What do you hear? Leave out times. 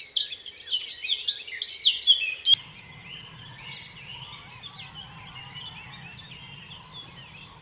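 Dawn chorus of several songbirds: a dense, overlapping run of short chirps and trills.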